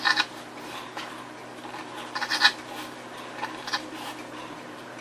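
Knife slicing through a rolled yufka pastry roll: a few faint, short scratchy cuts as the blade goes through the layers and meets the table, in bursts near the start, about halfway and again a little later.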